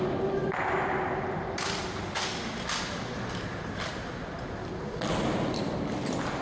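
Honor guard drill: a series of sharp knocks and thuds from rifles and boots striking the floor, irregularly spaced about a second apart, the heaviest thud about five seconds in.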